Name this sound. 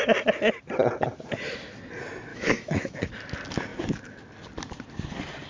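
laughter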